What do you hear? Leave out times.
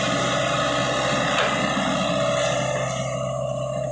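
Sany SY55C mini excavator's diesel engine running with a steady hydraulic whine as the arm digs.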